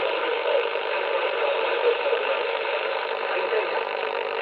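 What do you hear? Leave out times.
Shortwave audio from an Icom IC-718 receiver in AM mode being tuned across the bands: a steady, muffled hiss and static with faint broadcast audio under it, on a receiver the owner finds rather noisy.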